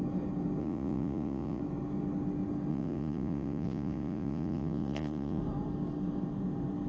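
Airliner cabin noise inside an Airbus A310 taxiing: the engines and cabin systems give a steady low rumble with a constant hum over it. A single small click about five seconds in.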